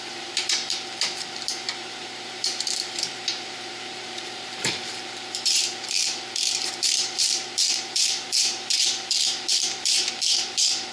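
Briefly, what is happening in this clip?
Hand ratchet wrench clicking in short strokes as rocker-arm fasteners come off the cylinder head of a small engine.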